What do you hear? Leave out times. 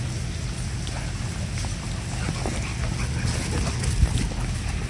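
Samoyed and Keeshond puppy play-wrestling: scuffling and short dog noises over a steady low rumble.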